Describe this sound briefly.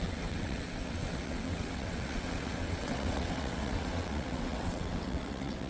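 Heavy surf breaking on a sandy beach.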